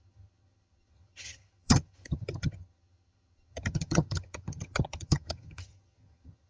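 Typing on a computer keyboard. There is a sharp click about one and a half seconds in and a few scattered keystrokes, then a quick run of keystrokes lasting about two seconds.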